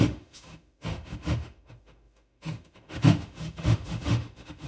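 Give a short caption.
Hand jab saw cutting through drywall.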